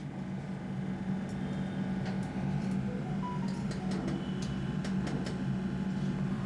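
Steady machine hum of a commercial kitchen, with a few sharp metal clinks of steel utensils against a steel kadai: two just after the start, then lighter taps later on.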